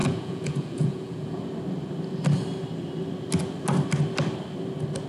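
Computer keyboard being typed on: a dozen or so irregular key clicks, with a quick run of them about two-thirds of the way in, over a faint steady low hum.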